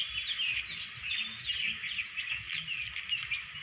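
A chorus of many small birds chirping and twittering, a continuous overlapping run of quick, high chirps.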